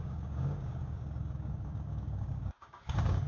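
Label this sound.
car engine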